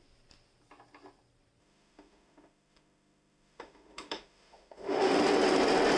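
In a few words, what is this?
sewing machine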